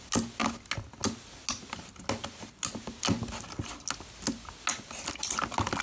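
Glossy jiggly water slime squeezed and pressed by hand in a plastic container, giving sharp, wet clicking pops about two a second that come faster near the end.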